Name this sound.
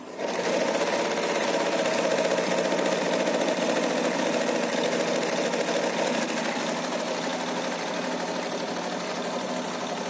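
sewing machine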